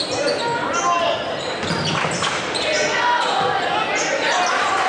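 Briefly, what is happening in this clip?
Basketball game sound: the ball bouncing on the hardwood court and players' footfalls, under continuous crowd chatter and shouting from the bleachers.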